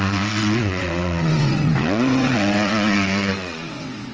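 Motocross bike engine revving up and down as it is ridden on the track, its pitch dropping and then climbing sharply about two seconds in, then fading out near the end.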